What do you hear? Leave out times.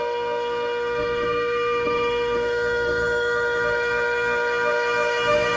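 Electromechanical 'Hurricane' siren with a rotating horn, running at full speed. It holds a steady, loud, multi-tone wail, and its level swells a little as the horn turns.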